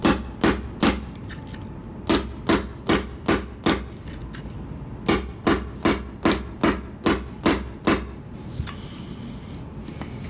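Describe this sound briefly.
Hammer striking a mason's chisel held on a concrete paving stone to cut it.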